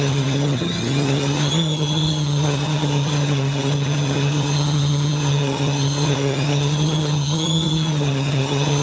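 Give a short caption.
3DR Quad-D quadcopter's electric motors and propellers whining steadily, heard through the camera mounted on the drone itself. The pitch dips and rises again and again as the throttle changes.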